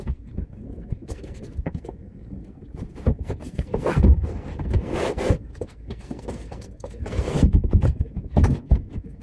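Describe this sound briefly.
Flat-pack wardrobe panels being handled: a thin fibreboard panel is slid and laid across a particleboard cabinet, with scattered scrapes, knocks and a few louder thumps.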